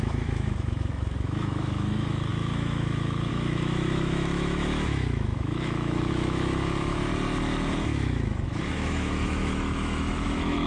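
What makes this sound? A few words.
motorcycle engine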